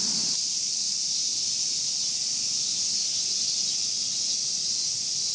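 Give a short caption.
Cicadas in full summer chorus, a loud, unbroken high-pitched ringing hiss that holds steady without pause.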